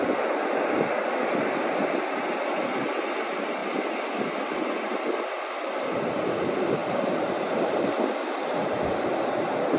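Steady rushing noise of a beach, the wash of surf and wind, with no distinct events.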